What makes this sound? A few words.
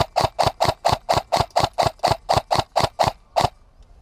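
airsoft gun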